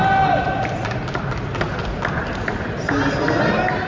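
Arena crowd hubbub with voices, broken by a series of short, sharp knocks about half a second apart in the second half.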